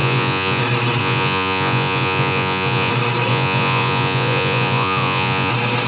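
Steady low hum with even hiss over it, a constant room drone from a machine or appliance. A faint, short rising-and-falling squeak comes about four and a half seconds in.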